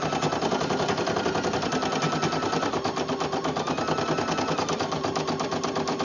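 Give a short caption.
Brother PE800 single-needle embroidery machine stitching a design at speed: a rapid, even clatter of needle strokes, with a motor whine underneath that shifts in pitch now and then.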